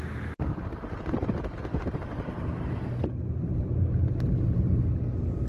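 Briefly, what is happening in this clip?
Steady low rumble of a car driving at speed, heard from inside the cabin.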